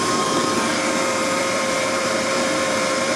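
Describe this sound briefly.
Leaf blower running steadily with a high motor whine, blowing air through a diesel heater's exhaust heat exchanger.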